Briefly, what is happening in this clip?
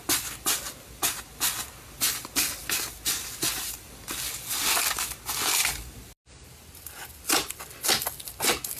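Slime squished, pressed and poked by hand, with many sharp sticky pops and crackles.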